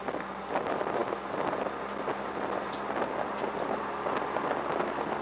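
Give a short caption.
Peugeot 106 GTI's 16-valve four-cylinder on Jenvey individual throttle bodies, heard from inside the cabin at track speed: loud induction and engine noise, swelling and easing through the lap, with many sharp crackles.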